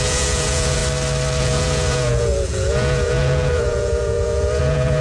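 Steam locomotive chime whistle held in one continuous chord over a loud hiss of steam; its pitch dips briefly about two seconds in, then recovers.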